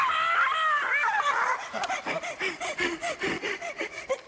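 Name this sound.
yelping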